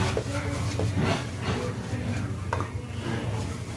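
Shaving brush working lather over the jaw and neck: faint, short swishing strokes, a few a second.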